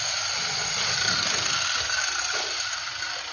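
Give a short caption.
Electric angle grinder switched on with a sudden start and running freely at full speed with a steady high whine.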